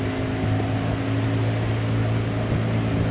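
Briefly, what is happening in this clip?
Boat engine running steadily at a constant pitch.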